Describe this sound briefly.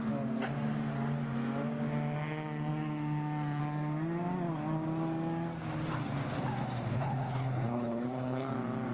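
Engines of several bilcross (folkrace) race cars running hard on a gravel track, overlapping one another. Their pitch rises and falls as they rev and back off.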